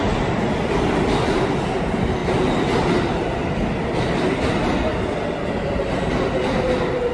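Subway train running in an underground station: a loud, steady rumble, with a whine that slides lower in pitch over the last few seconds.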